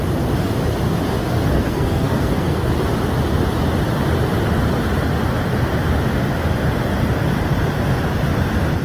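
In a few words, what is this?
waterfall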